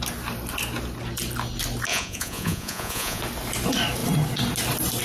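Close-up eating sounds: a person chewing a mouthful of seasoned bean sprouts and rice, with wet mouth clicks and small sharp taps of a fork and chopsticks against the bowl. The sharpest tap comes about one and a half seconds in.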